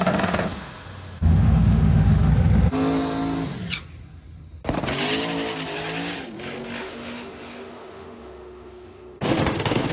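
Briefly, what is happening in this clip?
Twin-turbo 6.0-litre LS V8 of a 1967 Chevrolet Chevelle drag car, revving and idling in several short clips that cut off suddenly. A high whistle rises and falls early in the first clip.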